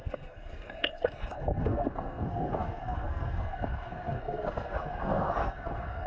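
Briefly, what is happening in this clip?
Muffled sound recorded underwater.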